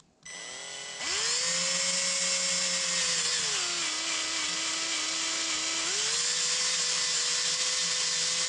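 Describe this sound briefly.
Power drill spinning a bit in a screw hole in a Stihl FS80 trimmer's gearhead housing.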